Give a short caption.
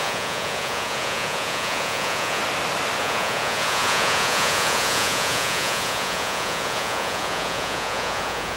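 Ocean surf breaking on a sandy shore: a steady rush of white water that swells now and then as waves break.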